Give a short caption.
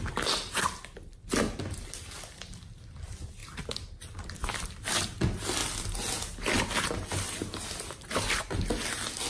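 A large mass of homemade slime mixed with clay being stretched, folded and squeezed by hand, giving irregular sticky clicks and squishes.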